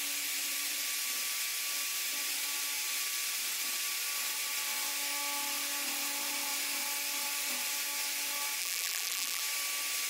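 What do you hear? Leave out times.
A small high-speed rotary tool runs with a steady whine while it cuts V grooves along a crack in a polypropylene headlight housing.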